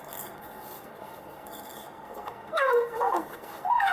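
A cat meowing: one drawn-out call, falling in pitch, a little under three seconds in.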